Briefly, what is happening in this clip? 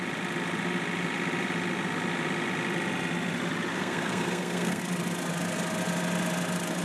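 John Deere compact tractor's diesel engine running steadily under load while driving a Bush Hog rotary cutter through tall, dense grass.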